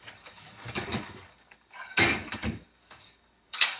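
Dishes being loaded into an open dishwasher. A soft clunk about a second in, then a louder rattling clatter of several knocks a little past halfway, as dishes meet the wire rack.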